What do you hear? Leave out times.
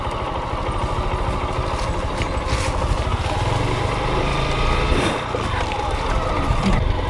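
Motorcycle engine running on the move, with wind rushing over the microphone.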